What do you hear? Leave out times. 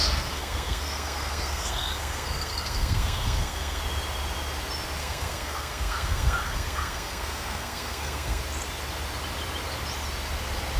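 Songbirds chirping in short high calls.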